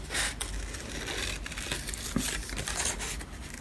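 Scissors cutting through black paper: a handful of faint, irregularly spaced snips with light paper rustle as the sheet is turned.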